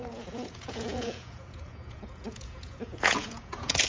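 Domestic chickens clucking in short low calls, most of them in the first second and a half. About three seconds in there is a brief, louder rustling burst.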